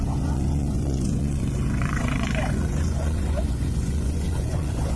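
Helicopter running: a steady deep hum made of several low tones, with a fast rotor flutter.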